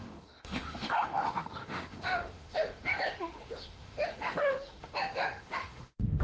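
A dog barking over and over, about two barks a second, in alarm at a stuffed toy tiger pushed at it.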